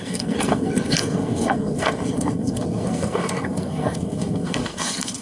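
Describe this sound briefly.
Feathers being pulled by hand from a scalded rooster in a plastic basin: scattered soft scrapes, tearing and clicks.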